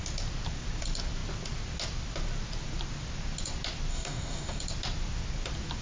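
Irregular clicks of a computer keyboard and mouse, about fifteen in all, some in quick pairs, over a faint steady low hum.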